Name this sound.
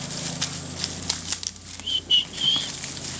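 leaf rustling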